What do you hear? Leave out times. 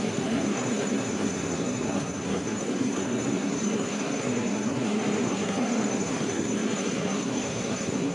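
Steady drone of aircraft engine noise, with a thin high whine above it.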